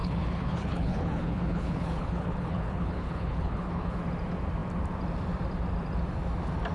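Steady wind noise on the microphone: a low, unbroken rumble with a faint hiss over it.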